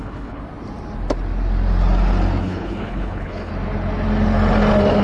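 A motor vehicle engine running, its low rumble swelling about one and a half seconds in and easing off, then settling into a steady hum. A single click about a second in.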